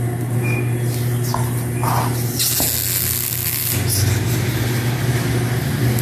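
A rubber band being stretched and wrapped around a two-part plaster mould: a click about two and a half seconds in, then a brief scraping hiss of rubber over plaster, over a steady low hum.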